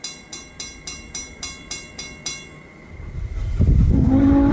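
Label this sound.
train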